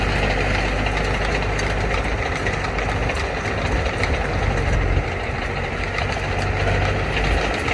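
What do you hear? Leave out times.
Farm tractor's diesel engine running a rotary tiller that churns the soil.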